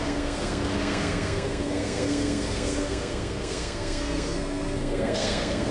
Church Matky Bozi pred Tynem
Walking the corridor from Oldtown square in noon direction the church. Tycho de Brahe came back from the trip recently.
Prague 5-Old Town, Czech Republic, 7 January 2011